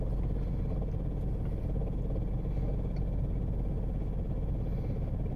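Steady low hum of an idling car, heard from inside its cabin.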